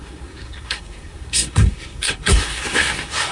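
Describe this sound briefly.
Sheets of paper rustling and crinkling as they are handled.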